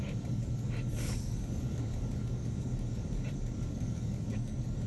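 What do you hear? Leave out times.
Shunting diesel locomotive running steadily as it hauls a train along the track, heard from the cab, with a constant low engine hum.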